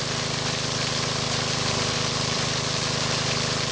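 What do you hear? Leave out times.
Small petrol engine driving a water pump, running steadily at constant speed.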